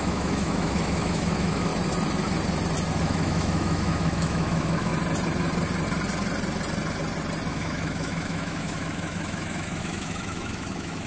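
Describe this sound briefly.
CC 203 diesel-electric locomotive running under power as it pulls a train away.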